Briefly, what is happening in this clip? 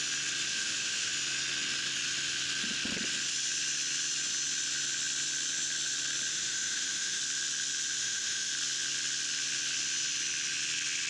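Paramotor trike's engine and propeller running steadily at one high pitch in flight, with wind rushing over the microphone.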